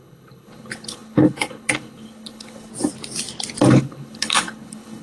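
A person drinking from a drink bottle close to a phone's microphone: scattered sips, mouth and swallowing sounds and small handling clicks over a faint steady hum, with a louder knock about four seconds in.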